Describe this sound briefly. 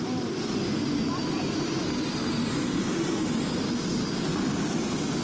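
Twin gas-turbine engines of a custom pulling tractor whining steadily at full power through the pull.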